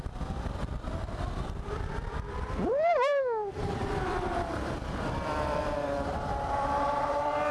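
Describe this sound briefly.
Yamaha XTZ 250 Ténéré's single-cylinder engine heard from the rider's seat over a steady low riding rumble.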